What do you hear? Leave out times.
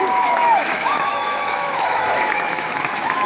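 Theatre audience cheering and applauding, with long whoops from individual people rising and falling over the clapping.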